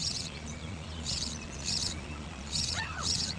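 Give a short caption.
House sparrow chirping.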